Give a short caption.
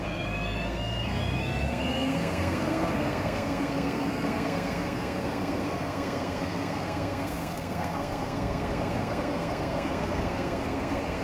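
Mobile cone crusher's diesel engine running steadily.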